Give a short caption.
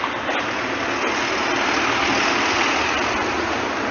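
Street traffic noise.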